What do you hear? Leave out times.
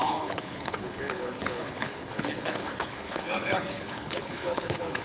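Soccer players shouting and calling to one another across the court, with a few sharp knocks of the ball being struck.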